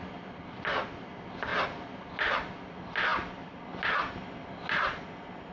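Serrated knife slicing a yellow crookneck squash into rounds on a cutting board, each cut ending in a tap on the board. Seven slices come in a steady rhythm of a little more than one a second, then a short pause and one more cut near the end.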